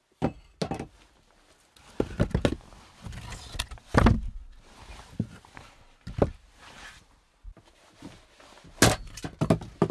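Hatchet striking and splitting wood: a string of irregular sharp wooden thunks, the loudest about four seconds in.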